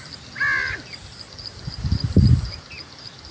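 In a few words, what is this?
crow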